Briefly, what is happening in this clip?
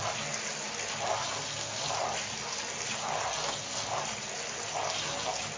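Shower-style water jet spraying down onto three smartphones lying in a plastic tub: a steady rushing hiss of water.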